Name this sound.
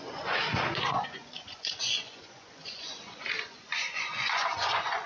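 stylus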